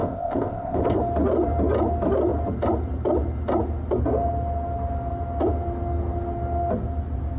Soundscapes > Indoors
Immunoanaylyzer idling noises
Beeping and grinding noises that come from the machine when it is idling. An ELISA VIDAS immunoanalyzer. I took the recording with my iphone 14